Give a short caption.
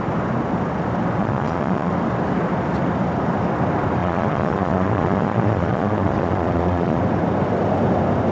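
Road traffic: cars and pickups driving past the level crossing, a steady hum of engines and tyres.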